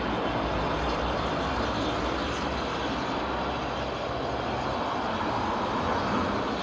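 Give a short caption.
Narrow-gauge steam train, hauled by the locomotive Mountain Prince, approaching round a curve with a steady rumble.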